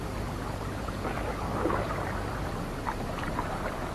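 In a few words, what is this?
kayak paddle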